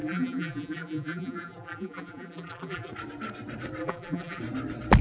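A cat on carpet makes a quick, steady run of rasping, scratching strokes. A loud thump comes near the end.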